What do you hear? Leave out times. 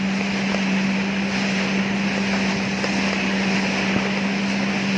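Yamaha WaveRunner jet ski running at speed, its engine a steady drone held at one pitch, over the rush of wind and spraying water.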